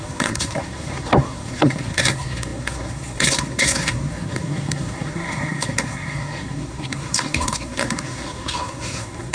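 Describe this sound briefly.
Irregular sharp clinks of a spoon against a plate during eating, over a steady low hum.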